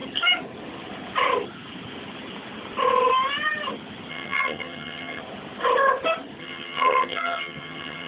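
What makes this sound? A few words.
cat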